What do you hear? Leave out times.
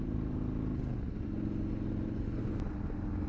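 Harley-Davidson Road Glide Special's V-twin, through a 2-into-1 aftermarket exhaust, pulling up through the gears.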